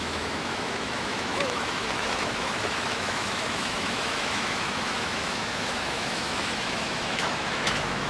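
Steady rain falling on city pavement, an even hiss throughout, with a few sharp taps near the end.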